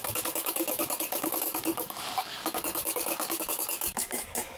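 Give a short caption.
Electric hand mixer whirring as it whips egg whites into meringue, its beaters ticking rapidly against the bowl.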